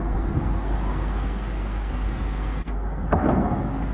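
Indian Railways WDM3A diesel-electric locomotive's ALCO 251 engine running with a steady low rumble as the locomotive pulls slowly in, with a sudden louder rush of noise about three seconds in.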